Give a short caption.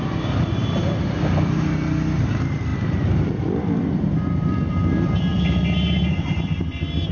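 A procession of motorcycles drives past, their engines running and revving.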